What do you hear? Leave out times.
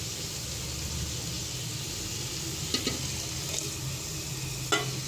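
Hot cooking oil sizzling in a pot as ground onion-tomato masala paste is poured in, with a few light knocks of the container and utensils against the pot.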